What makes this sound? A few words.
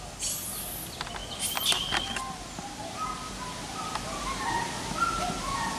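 bird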